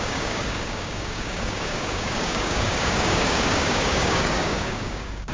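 Heavy rain hiss, an even noise with no distinct drops or tones, swelling a little in the middle and breaking off sharply just before the end.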